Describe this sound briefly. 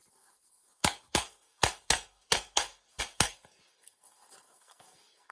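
Rapid pistol fire from a Tanfoglio handgun.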